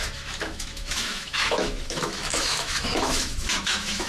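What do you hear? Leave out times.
A miner's hand tool striking and scraping the rock of a narrow gold-mine shaft: irregular clinks and knocks, sounding close and boxed in.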